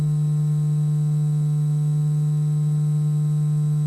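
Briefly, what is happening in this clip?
Steady low hum.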